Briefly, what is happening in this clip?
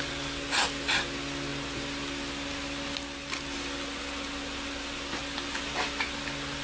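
Steady hum of a shop fan, with scattered light clicks and taps from small carburetor parts being handled on a workbench.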